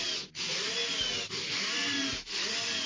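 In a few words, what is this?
drill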